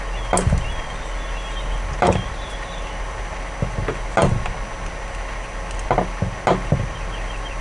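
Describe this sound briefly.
Sharp knocks and clicks of a circuit-board panel, parts and hand tools being handled and set down on a workbench.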